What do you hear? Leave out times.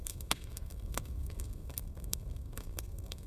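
Light, irregular clicks and taps as puffed makhana (fox nuts) and cashews are dropped by hand into a small stainless-steel grinder jar, over a low steady hum.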